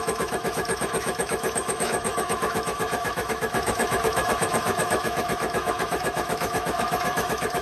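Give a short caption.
Homemade Gingery milling machine running with a fly cutter skimming the edge of a work-table rail: a steady machine sound with a fast, even rhythm of cutter strikes.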